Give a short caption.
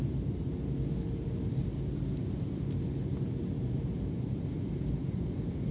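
Steady low rumble of a jet airliner's engines and rushing air, heard inside the passenger cabin during the descent to land.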